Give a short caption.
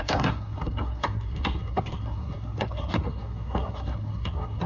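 Light clicks and knocks of plastic parts, the battery-cooling HVAC case and trim, being pushed and lined up by hand. They come irregularly.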